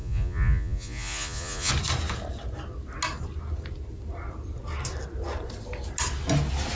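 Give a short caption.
Soft rustling and handling noises over a low steady hum.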